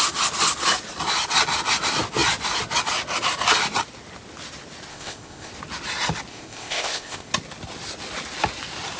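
Brown wax being rubbed back and forth over a wood shingle in quick repeated strokes for about four seconds, then stopping; a few light knocks follow.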